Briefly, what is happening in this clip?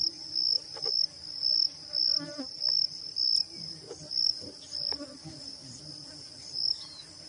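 Insects chirping.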